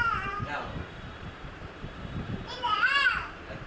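Toddler's high-pitched excited squeals, twice: one falling in pitch right at the start and another rising and falling about three seconds in.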